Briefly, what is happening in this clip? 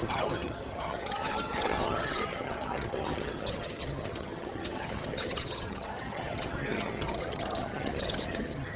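Poker chips clicking and clattering over and over as players shuffle and handle their stacks at the table, with low voices in the background.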